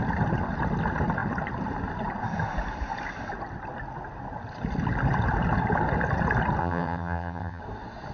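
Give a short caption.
Scuba diver breathing through a regulator, heard underwater.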